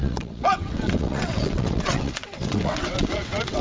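Men's voices calling out and talking on a football practice field, with several short, sharp knocks scattered through.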